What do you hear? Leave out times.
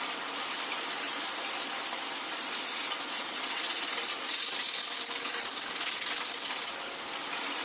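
A hand trowel scraping and pushing wet concrete in gritty rubbing strokes, many short and irregular.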